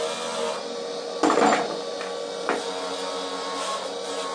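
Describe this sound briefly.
Electric grinder running with a steady hum while small metal alternator parts, such as screws, are held against its spinning abrasive disc, giving a rough rubbing grind. Scattered sharp clicks and knocks come over it.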